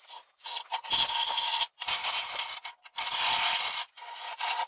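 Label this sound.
metal file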